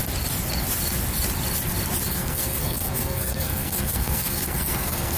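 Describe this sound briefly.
A hand rubs and scratches a sleeping pig's bristly hide on grass, making repeated short rustling scrapes.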